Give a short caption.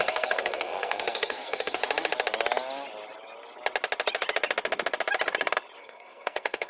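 Wooden mallet driving a carving chisel into a wooden board with rapid light taps, in five quick runs separated by short pauses.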